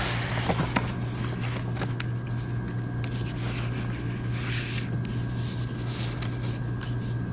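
Plastic dry-erase sleeves and paper sheets being slid and shuffled across a tabletop by hand, with a few light clicks, most noticeably in the first second and again about halfway through. A steady low hum sits underneath.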